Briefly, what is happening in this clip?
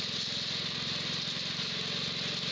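The 6 HP Tecumseh H-60 single-cylinder engine of a 1967 Wheel Horse Lawn Ranger runs steadily under load, driving a 32 inch STR-324 snowthrower through shallow snow. A steady high hiss runs over the engine throughout.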